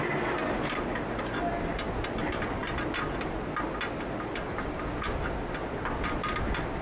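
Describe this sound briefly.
Irregular light metallic clicks and taps from a man climbing down an aluminium ladder propped against a steel shipping container.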